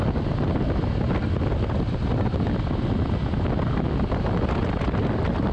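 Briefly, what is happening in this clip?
Loud, steady wind noise on the microphone of a motorcycle at speed, with the bike's engine and road noise under it.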